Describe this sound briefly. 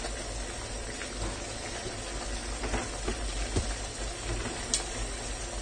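Water boiling in a stainless-steel steamer pot, a faint steady hiss, with a few clicks as banana pieces are set down on the perforated steel steamer tray.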